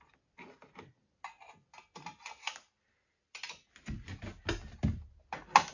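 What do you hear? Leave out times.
Irregular metal clicks, scrapes and clanks of a hooked spring-puller tool working on the exhaust springs that hold a snowmobile muffler.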